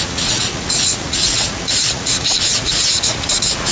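Marker writing on a flip-chart paper pad: a quick run of short, faint, high strokes as the letters are written.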